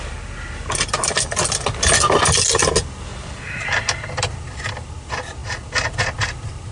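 Small metal parts and hand tools clinking and rattling: a busy clatter for a couple of seconds, then scattered light clicks.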